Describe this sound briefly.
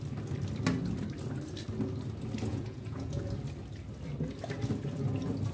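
Water from a kitchen tap running and splashing into a stainless-steel sink as an aluminium baking pan is scrubbed and rinsed by hand, with a few sharp knocks of the pan against the sink.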